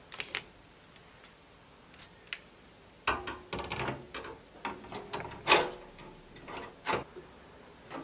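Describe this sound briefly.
Scattered sharp clicks and knocks of metal and plastic as a GIGABYTE GeForce RTX 3050 graphics card is handled and seated in a PC case.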